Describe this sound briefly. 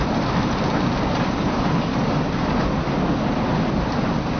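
Farm machinery running with a steady, continuous mechanical rattle.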